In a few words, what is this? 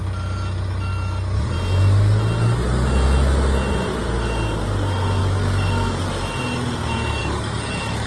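backhoe loader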